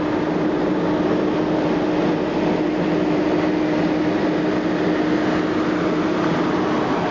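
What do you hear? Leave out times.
Diesel engines of semi trucks running as they pull through at low speed. First comes an orange Peterbilt with a steady whine over the engine noise.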